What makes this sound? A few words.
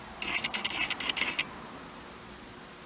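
clothing rustle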